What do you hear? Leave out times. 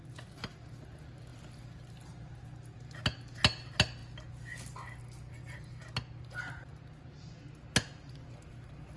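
Metal spatula clinking and scraping against the ceramic insert of a Crockpot slow cooker while cutting out a portion of enchilada casserole.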